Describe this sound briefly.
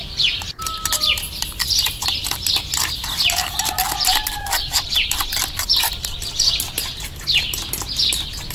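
Kitchen utensils stirring and clinking against metal bowls in a run of quick clicks.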